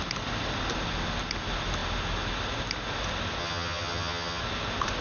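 Computer mouse clicking a few separate times, sharp short clicks, over a steady hiss of microphone background noise.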